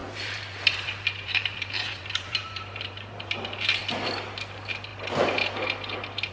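Hand socket ratchet clicking in quick runs as bolts are screwed in, with a steady low hum underneath.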